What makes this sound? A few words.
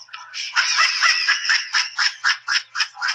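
laughter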